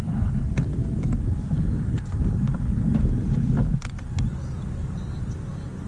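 Wind buffeting the camera microphone: a heavy low rumble that eases off about two thirds of the way through, with a few light clicks scattered through it.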